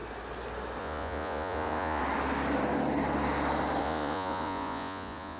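A road vehicle passing by: a broad rushing noise that swells to its loudest about two and a half seconds in, then fades away.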